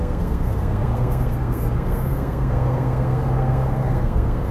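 Steady road and engine noise inside a car cruising on a highway at about 120 km/h, held there by the car's speed limiter, with a low hum that swells from about a second in and eases near the end.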